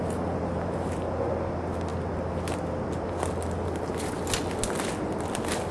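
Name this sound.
footsteps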